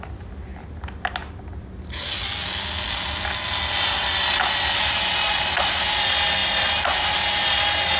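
Toy power drill running, a steady motor whir starting about two seconds in, with a sharp click about every second and a quarter as the bit turns on a plastic toy screw. A few light plastic clicks come before the motor starts.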